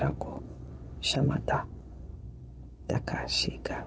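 A woman whispering in three short breathy bursts, with quiet pauses between them.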